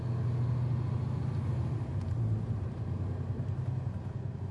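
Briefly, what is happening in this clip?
Cummins ISL9 inline-six diesel engine of a NABI 40-SFW transit bus, heard from inside the rear of the bus as it drives, a steady low drone.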